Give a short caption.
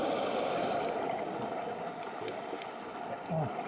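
Scuba regulator breathing heard underwater: two long breaths, each a swell of bubbling with a sharp hiss from the regulator, over a steady underwater murmur.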